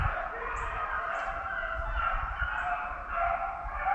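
A pack of rabbit hounds baying as they run a rabbit, several dog voices overlapping at different pitches.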